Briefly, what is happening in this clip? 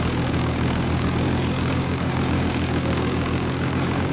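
Rolls-Royce Griffon V12 engine of a five-bladed Supermarine Spitfire running steadily at low, idling power as the fighter taxis.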